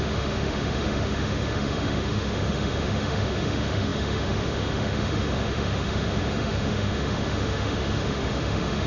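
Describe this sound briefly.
Steady drone of a helicopter's engine and rotor in flight, with a low, even hum under a wide noise.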